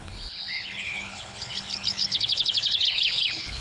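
Songbirds chirping and twittering, with a fast trill of rapid, evenly spaced notes from about two seconds in.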